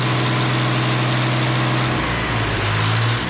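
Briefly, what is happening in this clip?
Ford 3600 tractor's diesel engine running through its tall upright exhaust stack.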